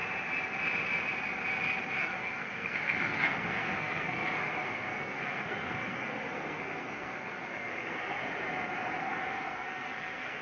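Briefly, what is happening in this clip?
Jet airliner engines running on the runway.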